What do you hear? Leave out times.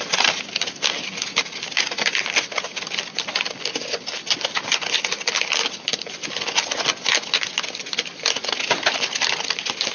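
Kraft paper being folded and pressed by hand into an accordion, giving irregular crackling and rustling with sharp crinkles as the creases are worked.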